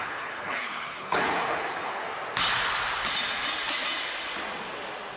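Loaded barbell with bumper plates dropped onto a lifting platform: heavy thuds that ring on in a large gym hall, the two sharpest about one and two seconds in.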